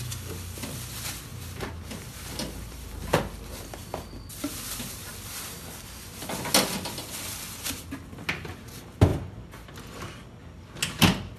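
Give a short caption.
Plastic freezer drawers of a bottom-freezer refrigerator sliding and knocking.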